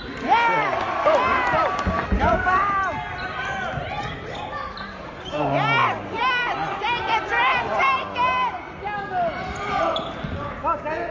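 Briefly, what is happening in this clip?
Basketball game on an indoor hardwood court: the ball bouncing amid players' running and spectators' shouts and voices, echoing in a large gym.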